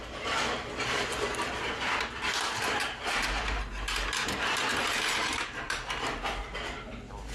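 A dense run of clicking, clinking and rustling from tableware being handled at a meal tray, with the clatter thickest in the middle and easing off near the end.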